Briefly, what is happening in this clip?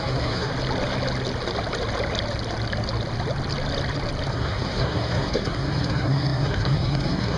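River current flowing and rippling around a wading angler's legs, a steady watery rush.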